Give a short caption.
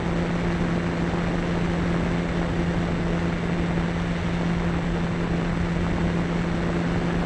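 The motor and propeller of a radio-controlled model Cessna, heard from the plane's onboard camera, run as a steady droning tone under a constant rush of air noise.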